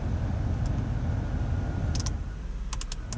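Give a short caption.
2000 Toyota Avalon's engine idling under accessory load, heard from inside the cabin with the heater blower fan running. The loose drive belt is not yet squealing.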